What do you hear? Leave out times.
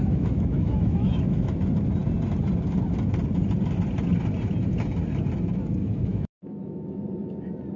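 Airliner cabin noise during landing: a steady engine and airflow rumble.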